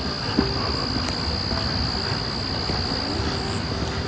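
Crickets trilling: a steady, continuous high-pitched chorus, faint but unbroken.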